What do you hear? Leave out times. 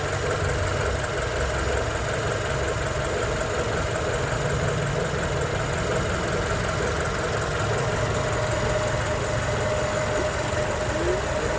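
Chery Tiggo 2's 1.5-litre inline-four petrol engine idling steadily.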